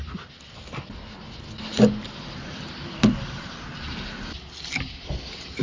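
Knife and fish being handled on wooden dock boards during filleting of a bowfin: two sharp knocks about two and three seconds in, with softer taps and handling noises around them.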